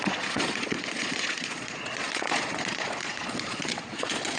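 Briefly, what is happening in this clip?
Fireworks and firecrackers going off.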